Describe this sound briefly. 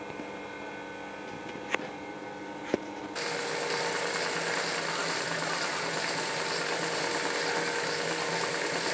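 Juki embroidery machine stitching at speed for free-motion embroidery.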